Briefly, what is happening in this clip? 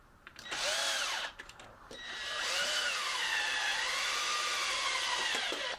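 Ryobi 12V cordless drill driver driving screws through a blind's metal side channel into wall fixings.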